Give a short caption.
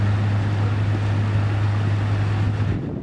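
An engine running at a steady speed with a low, even hum.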